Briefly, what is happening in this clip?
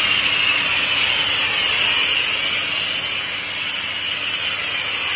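High-pressure washer lance spraying water onto a truck, a steady hiss.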